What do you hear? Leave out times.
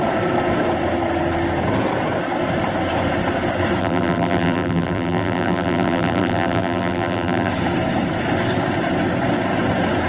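Kubota DC93 rice combine harvester's diesel engine and threshing machinery running steadily under load as it cuts rice in soft, sticky mud.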